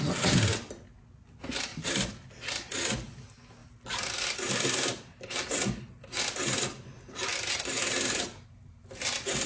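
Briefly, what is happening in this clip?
Rotary telephone dial being wound round and released over and over.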